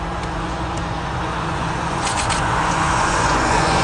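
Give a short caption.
Diesel multiple-unit railcar running along the line at a distance.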